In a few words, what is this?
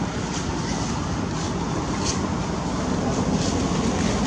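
background noise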